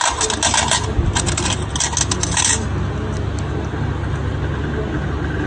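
Metal pedicure instruments clinking together, a quick irregular run of sharp clicks lasting about two and a half seconds, over a steady low hum.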